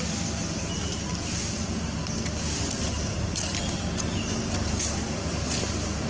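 Steady outdoor background noise: a low rumble under a high hiss, with a few short, sharp clicks scattered through it.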